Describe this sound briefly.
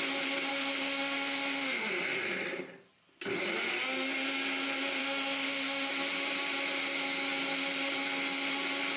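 Electric mixer grinder with a steel jar grinding onion, ginger, garlic and chillies into a wet masala paste.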